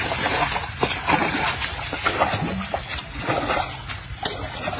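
Water splashing and trickling in irregular bursts as a baby elephant plays with its head and trunk in a water trough.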